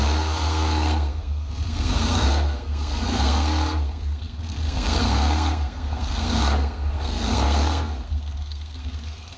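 2004 Dodge 3/4-ton demolition-derby pickup's engine, heard from inside the cab, revved hard about six times in a row, roughly a second and a half apart, then easing back toward idle for the last second or two.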